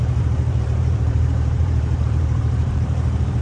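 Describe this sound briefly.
Abra water taxi's diesel engine running at a steady speed: an even, low drone.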